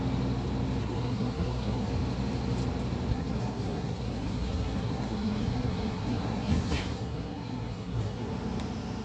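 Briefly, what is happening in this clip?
Scania OmniCity bus heard from inside the passenger saloon while under way: steady engine and road noise.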